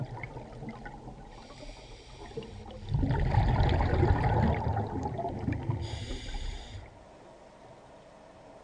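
Scuba diver breathing through a regulator, heard through an underwater camera housing: a short hiss, then a loud, bubbling rush of exhaled air lasting about four seconds that stops suddenly.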